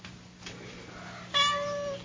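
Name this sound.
cat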